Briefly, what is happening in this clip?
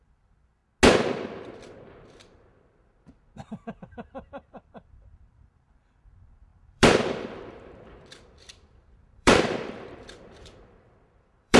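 Gunshots fired outdoors at pumpkins.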